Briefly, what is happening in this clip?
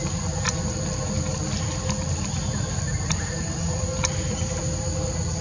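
Insects droning steadily in a high, even tone over a low rumble, with a few sharp clicks.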